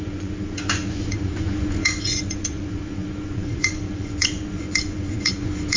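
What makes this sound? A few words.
potato peeling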